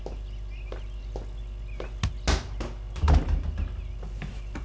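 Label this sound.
thud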